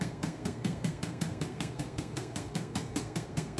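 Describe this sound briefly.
Plastic canister of grated parmesan ('shaky cheese') shaken rapidly over a plate of pasta.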